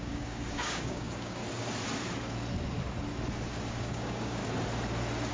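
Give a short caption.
Wind and a rough sea washing around a fishing boat, over the steady low hum of the boat's engine.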